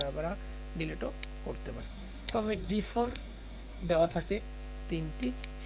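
Steady low electrical mains hum from the recording setup, running unbroken under short snatches of a man's voice.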